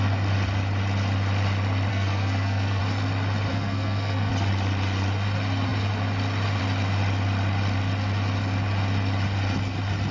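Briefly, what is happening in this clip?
John Deere 690C excavator's six-cylinder diesel engine running at a steady speed, with no revving.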